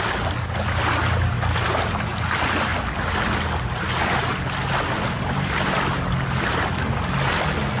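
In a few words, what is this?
wading footsteps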